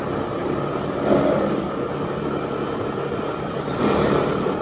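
Motorcycle riding along, its engine running steadily under road and wind noise, with two brief louder swells about one and four seconds in.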